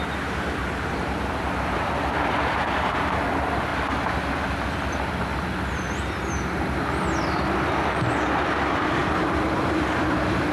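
Norfolk Southern diesel locomotive approaching at the head of a freight train. Its engine makes a steady low drone that grows a little louder in the second half, with a few faint high chirps over it.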